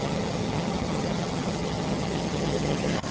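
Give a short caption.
Steady road and wind noise in a moving car, with a low engine hum underneath.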